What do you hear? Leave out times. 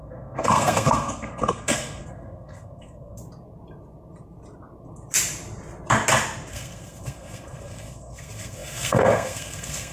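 Garlic bulbs being tipped from a plastic bag into a newspaper-lined wooden caddy and arranged by hand: irregular crinkles of plastic and paper with light knocks of bulbs against the wood, a dozen or so separate bursts with pauses between.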